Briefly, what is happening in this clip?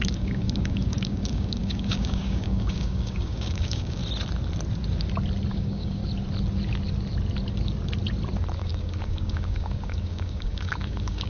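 Steady low rumble of wind on the microphone outdoors, with scattered faint wet clicks.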